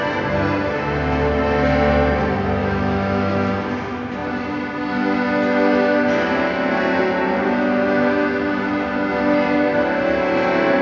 tunnel below river Spree, pedestrians and cyclists crossing, tunnel ambience, an old man playing the accordion
(Sony PCM D50, Primo EM172)